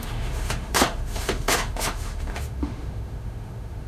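A deck of tarot cards being shuffled by hand: a handful of short card-on-card rustles in the first three seconds.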